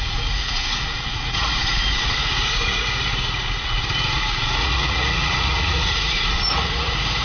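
Motorcycle engine running at low speed, with wind rumbling on the microphone. About a second from the end, the traffic gets louder and an engine note rises in pitch.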